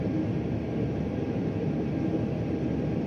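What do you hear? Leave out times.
Steady cabin noise inside a Boeing 777-300ER climbing after takeoff: the drone of its GE90-115B turbofans and the rush of air past the fuselage, with a steady whining tone running through it.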